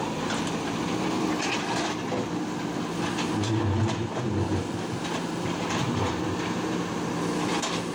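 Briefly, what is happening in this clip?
Diesel engines of two JCB backhoe loaders, one a 3DX, running steadily under load, with many irregular knocks and clanks of concrete and stone striking the buckets.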